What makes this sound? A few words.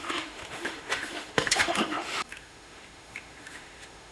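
chewing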